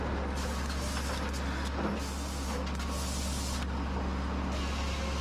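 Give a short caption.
Frick circle sawmill running.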